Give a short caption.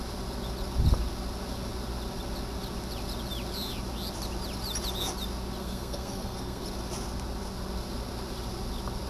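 Solid clay bricks being set down on a stacked brick rocket stove.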